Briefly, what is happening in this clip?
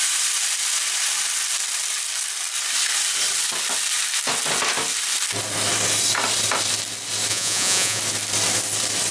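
String-tied pork sizzling loudly as it sears in sesame oil in a pressure cooker pot, turned now and then with tongs.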